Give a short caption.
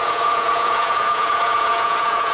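Yanmar tractor and its towed bale wrapper running, with a steady high whine and rattling.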